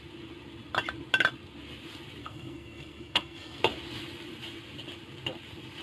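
Metal spatula scraping and clacking against a wok as shrimp, egg and scallions are stir-fried, over a steady sizzle. Several sharp clacks of the spatula on the pan, two close together about half a second in and two more a little past the middle.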